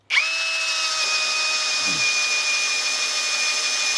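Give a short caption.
Cordless 18V drill in low gear at maximum torque, boring into a block of wood with an auger bit.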